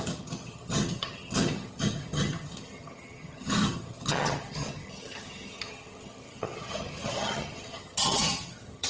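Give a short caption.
A steel cleaver knocks and scrapes against a wooden chopping board and a corn cob in irregular strokes as kernels are cut off and pushed across the board.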